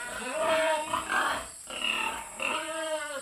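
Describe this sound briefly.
A domestic pig squealing over and over in a run of long, wavering calls, the hungry squeals of a pig waiting to be fed.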